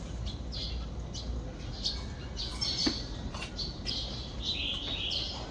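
Small birds chirping in short, high calls, many of them falling in pitch, coming more often in the second half.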